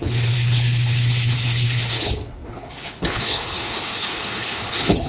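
Sloan sensor faucet running onto a stainless steel sink basin in two spurts of about two seconds each, stopping briefly in between as the hand moves under the sensor. A low hum runs under the first spurt.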